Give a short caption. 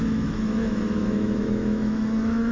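Suzuki Bandit 600's inline-four engine heard from on the bike: running at low, steady revs with two brief dips.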